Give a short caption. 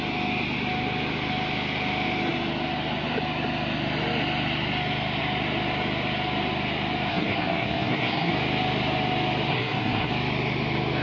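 Ventrac compact tractor's engine and front-mounted leaf blower running steadily while blowing leaves.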